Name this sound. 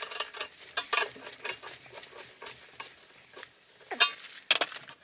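pipe fittings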